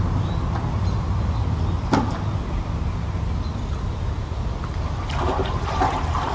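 A steady low rumble, with a single sharp knock about one and a half seconds in and a patch of light clattering near the end as a fish is handled in a plastic bucket.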